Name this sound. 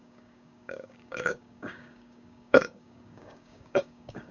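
burp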